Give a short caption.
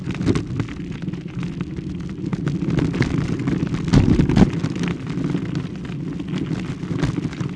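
Continuous low rumble of handling noise on a handheld camera's microphone as it is carried along at walking pace, with many scattered clicks and knocks.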